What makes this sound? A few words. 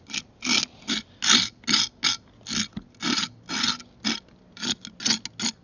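knife scraping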